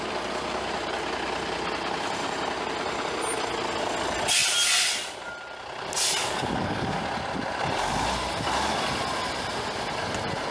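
The Cummins N14 inline-six turbo diesel of a 1997 Freightliner FLD120SD truck running steadily. About halfway through the air system gives two short, sharp hisses, and a heavier low rumble follows.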